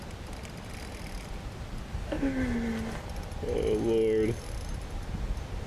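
Two short wordless vocal sounds from a man, about a second apart: the first low and falling in pitch, the second higher and louder. A low steady rumble of wind or water noise lies underneath.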